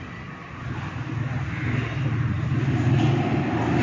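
A low, steady mechanical hum that grows louder over the first three seconds.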